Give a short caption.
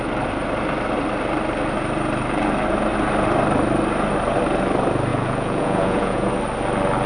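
Search-and-rescue helicopter rotor and engine noise, growing steadily louder as it comes in close and lands, with a steady high whine on top.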